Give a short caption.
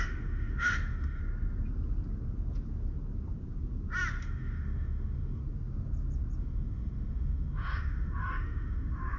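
A crow cawing in short calls: a few spaced out.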